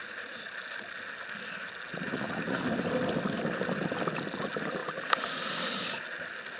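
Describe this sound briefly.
Scuba diver breathing through a regulator underwater: four long bubbling rushes of exhaled bubbles, with short hissing inhalations between them, over a steady underwater hiss with scattered clicks.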